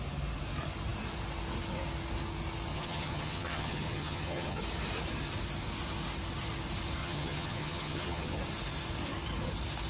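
Water spraying from a hose into a pig pen: a steady hiss, with a faint steady hum underneath and one sharp knock about three seconds in.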